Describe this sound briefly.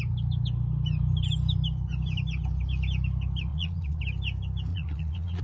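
Young Norfolk Grey chickens peeping: short, high cheeps in quick runs throughout, over a steady low rumble.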